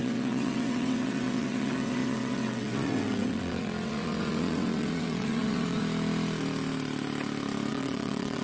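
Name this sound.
model aircraft engine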